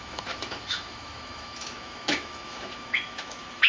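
Pet parrots making a few scattered short chirps and clicks, the loudest one just before the end.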